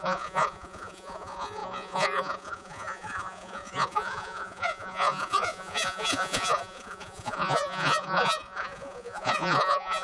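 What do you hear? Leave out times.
Canada geese honking repeatedly, the calls coming in quick overlapping runs.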